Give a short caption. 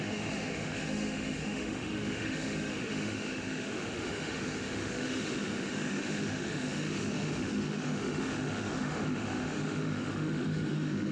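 De Havilland Canada Dash 8-200 turboprop's twin engines and propellers running steadily as it taxis, a loud, even drone of propeller tones with a hiss over it.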